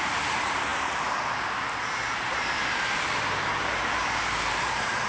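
Steady road-traffic noise, with a motor vehicle's low engine hum growing louder in the second half as it approaches. A few short faint high chirps are also heard.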